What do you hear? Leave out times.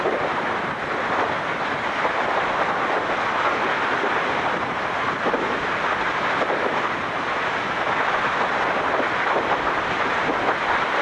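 Steady roar from an erupting volcanic crater as a thick ash plume billows up over glowing lava, an even rushing rumble with no separate blasts.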